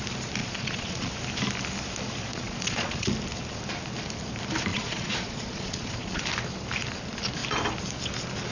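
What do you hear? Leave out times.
Electric hot pot of spicy broth simmering with a soft, even bubbling hiss, broken by occasional light clicks of chopsticks and utensils against the pot and bowls.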